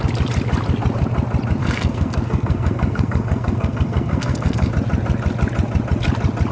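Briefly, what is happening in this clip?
An engine running steadily at idle, a fast, even low throb.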